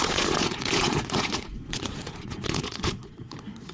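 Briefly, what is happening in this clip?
Red foil trading-card pack crinkling and tearing in the hands as it is opened.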